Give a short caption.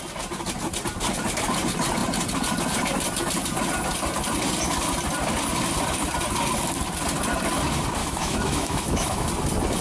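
Steam roller driving along.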